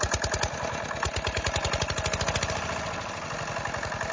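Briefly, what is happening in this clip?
Single-cylinder, water-hopper-cooled diesel engine starting and quickly settling into a steady run with a fast, even beat. It is driving an irrigation tubewell pump.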